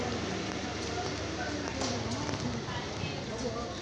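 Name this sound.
voices and engine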